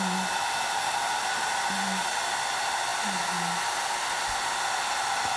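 Handheld hair dryer blowing steadily at constant strength, drying a glued decoupage plate.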